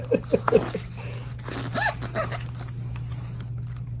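A young girl's voice: a quick run of four or five short, clipped vocal sounds in the first second, then a brief rising-and-falling voiced sound about two seconds in, over a steady low hum.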